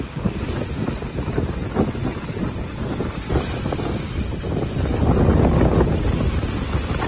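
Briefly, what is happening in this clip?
Strong wind buffeting the microphone over the rush of water churning in the wake of a Mini 6.50 racing sailboat moving fast.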